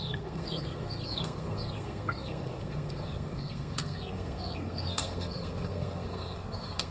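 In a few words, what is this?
chick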